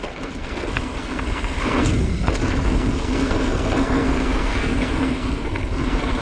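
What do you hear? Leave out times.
Cube Stereo One77 full-suspension mountain bike rolling down a trail.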